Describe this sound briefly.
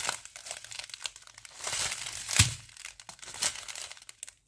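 Strip of small plastic sachets filled with round diamond-painting drills crinkling as it is handled and turned over, in irregular rustling bursts with short pauses.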